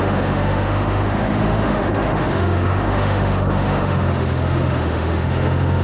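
LDV T60 ute's turbo-diesel engine running at low revs in low-speed off-road driving, heard from inside the cab, its note shifting slightly a couple of times, with faint knocks and a steady high hiss.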